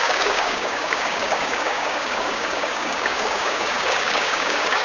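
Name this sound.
stream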